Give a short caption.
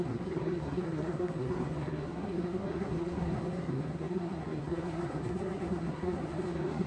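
Large rooftop HVAC condenser units running: a steady mechanical drone with a strong constant-pitch hum and a low rumble that swells and fades.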